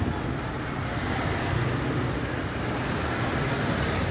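Motorcycle engine running at low speed in slow, dense city traffic, with a steady low hum and an even wash of road and traffic noise.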